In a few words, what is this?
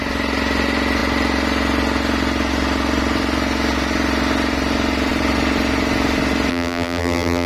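boat engine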